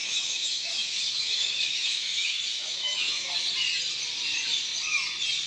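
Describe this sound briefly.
Many caged parrots chattering and squawking together: a dense, unbroken din of high calls.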